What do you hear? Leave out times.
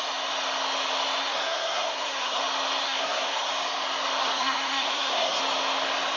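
Hot-air gun blowing steadily with a constant fan hum, heating a phone's back cover to soften its old adhesive.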